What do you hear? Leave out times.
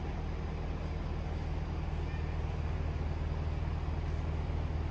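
A train's engine runs with a steady low hum under a station trainshed.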